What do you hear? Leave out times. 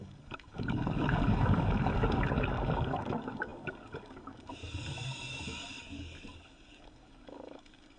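Scuba diver breathing through a regulator, heard through the camera's underwater housing.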